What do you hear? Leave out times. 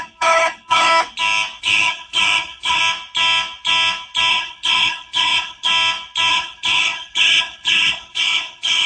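Simplex and Faraday fire alarm horns sounding together after a Faraday pull station is pulled.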